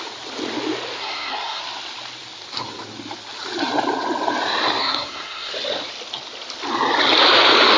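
Small waves washing onto a pebble shore: a rushing wash that swells and falls back a few times, loudest near the end.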